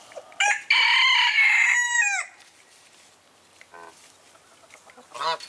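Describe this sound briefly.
Chickens clucking as they forage, with two long, loud calls.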